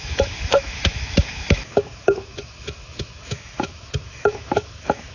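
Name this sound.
kitchen utensil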